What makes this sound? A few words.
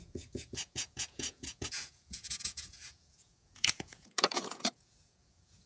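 plastic wrap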